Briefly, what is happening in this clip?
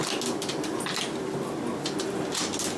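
A 12-inch Forschner slicing knife cutting smoked spare ribs apart on a foil-lined pan: scattered light clicks and scrapes, with a faint steady hum underneath.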